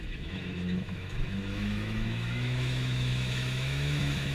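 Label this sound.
jet ski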